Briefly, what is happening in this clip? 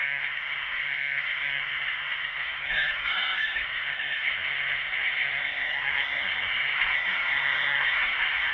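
00 gauge model train running along the track, heard from on board: a steady mechanical whirr of the drive and wheels on the rails.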